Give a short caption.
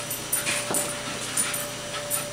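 A dog whimpering softly as two dogs play, with scattered faint short clicks.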